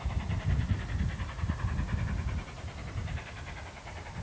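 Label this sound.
wind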